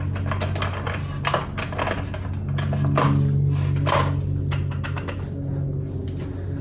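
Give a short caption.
Quick, irregular small metal clicks and ticks as a TH400 planet carrier is turned by hand and worked down into mesh over the sun gear shaft.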